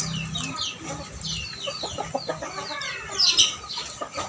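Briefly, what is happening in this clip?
Chickens clucking and calling.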